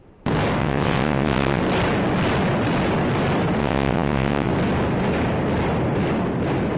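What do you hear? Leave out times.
Implosion of a nine-story post-tensioned concrete parking garage.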